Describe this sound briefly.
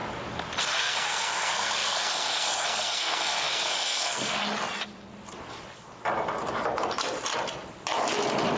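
Cordless drill boring holes through a sheet-steel patch panel and car roof in three long runs. Between the runs come short knocks and clatter as clecos and clamps are fitted.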